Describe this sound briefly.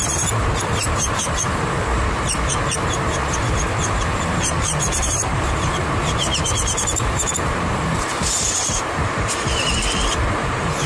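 Electric nail drill (e-file) running, its bit grinding gel off a nail with a steady whine and frequent short, high-pitched squeaks as it rubs and catches on the nail surface.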